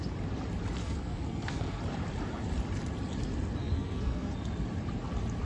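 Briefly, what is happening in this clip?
Steady wind rumble on the microphone, with faint water splashes from a swimmer's breaststroke strokes.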